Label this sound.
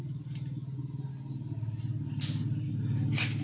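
engine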